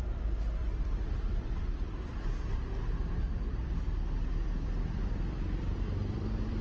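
Mercedes-Benz OH 1626 coach's rear-mounted diesel engine running with a loud, deep rumble as the bus pulls away. Its pitch rises near the end as it accelerates.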